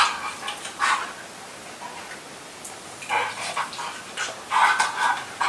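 Two dogs, one a German Shepherd, playing and nuzzling on a couch, with intermittent dog sounds: a short, louder one right at the start, then softer ones about three and four and a half seconds in.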